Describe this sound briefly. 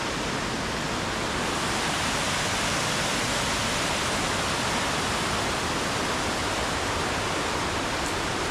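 Fast-flowing stream rushing steadily, a loud, unbroken wash of water noise.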